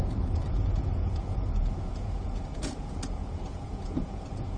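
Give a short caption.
Car driving on the road, heard from inside the cabin: a steady low engine and tyre rumble.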